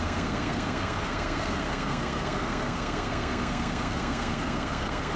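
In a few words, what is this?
fire engine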